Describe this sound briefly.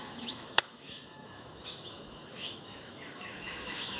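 Small birds chirping on and off.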